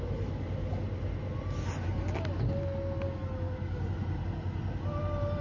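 Steady low rumble of a moving vehicle heard from inside it, with a faint hum that drifts slightly in pitch. A single sharp thump about halfway through.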